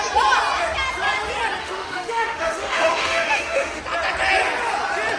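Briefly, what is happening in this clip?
Many overlapping voices calling out in a large, echoing sports hall.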